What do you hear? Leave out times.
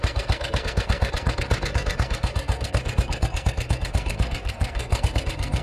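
A motorcycle engine idling steadily close by, with a fast, even pulse.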